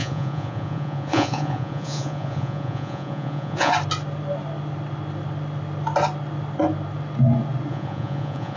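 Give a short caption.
Scattered sharp metallic clinks and taps, about eight in all.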